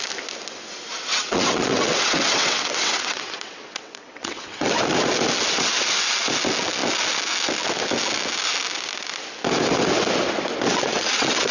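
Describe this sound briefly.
Sturmblitz firework cake firing shot after shot.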